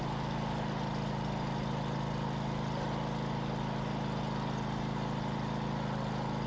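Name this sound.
lawn mower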